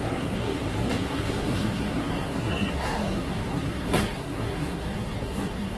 Waitrose, Bressenden Place, London - Wandering around Waitrose.
I walked around the store to pick up a variety of sounds. Recorded on a Zoom H2n.